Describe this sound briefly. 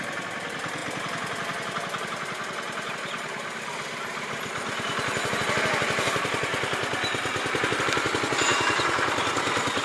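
A small engine running steadily.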